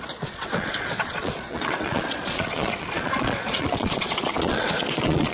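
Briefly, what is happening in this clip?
Footsteps of several hikers crunching on packed snow, with the clicks of trekking poles, an irregular run of steps that grows louder as the walkers come closer.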